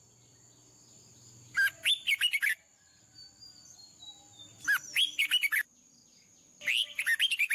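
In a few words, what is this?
bulbul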